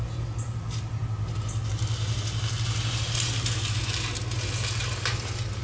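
A folded stack of paper banknotes rustles and scrapes as a hand drags it across a wooden tabletop and picks it up, with a sharp click near the end, over a steady low hum.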